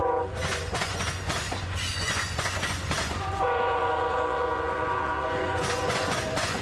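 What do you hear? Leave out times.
Amtrak passenger train passing close by, its wheels clattering steadily over the rail joints.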